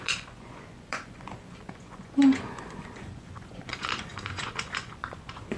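A poodle eating dry kibble from a plastic bowl: scattered small crunches and clicks of chewing and of food against the bowl, busiest in the second half. A short pitched hum is heard once about two seconds in.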